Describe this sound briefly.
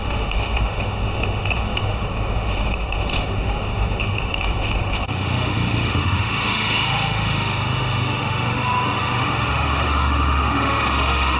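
Outdoor ambience: a steady low rumble with light rustling and faint ticks.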